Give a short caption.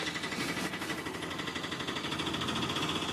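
A small motor runs steadily with a fast rattling pulse as it pulls the load.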